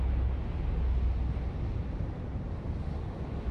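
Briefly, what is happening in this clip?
Ocean surf breaking and washing up a sandy beach, swelling and fading in slow surges, with wind rumbling on the microphone.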